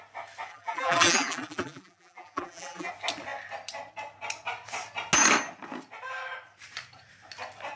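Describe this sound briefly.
Chickens clucking, mixed with rustling and knocks from a cloth and parts being handled close to the microphone.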